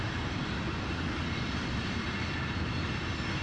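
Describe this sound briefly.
Multirotor camera drone's propellers and motors whirring steadily, with a faint high whine over the noise.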